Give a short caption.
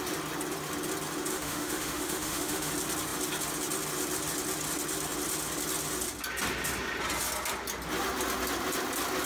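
Automatic single-wire chain link fence machine running.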